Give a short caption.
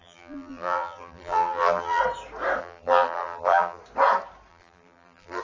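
Dogs barking and yipping in quick runs of short barks.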